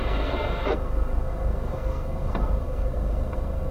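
Low steady rumble of a car idling while stationary, heard inside its cabin, with a faint steady hum and a sharp click about a second in.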